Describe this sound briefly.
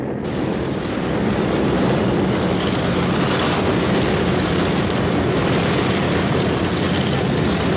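Propeller-driven C-47 transports' twin radial engines running at full power for takeoff, a dense steady drone.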